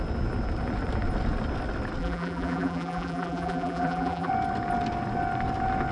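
Motorbike riding along at steady speed, its engine running under heavy wind rumble on the microphone. A steady whine joins about two seconds in.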